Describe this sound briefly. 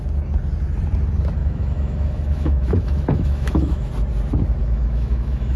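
Steady low rumble of an idling engine.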